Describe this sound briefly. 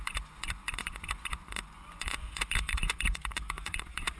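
Continuous irregular rattling and knocking from a cyclocross bike and its rear-facing mounted camera jolting over bumpy grass, with wind rumbling on the microphone.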